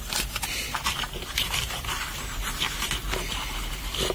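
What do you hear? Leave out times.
Handling of a Wiha 1/4-inch bit set.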